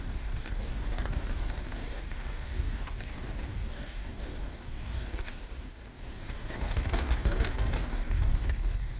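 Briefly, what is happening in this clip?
Downhill mountain bike ridden fast down a dirt flow trail: tyres rolling over dirt and gravel, chain and suspension rattling, and sharp knocks over bumps and drops, with wind buffeting the microphone.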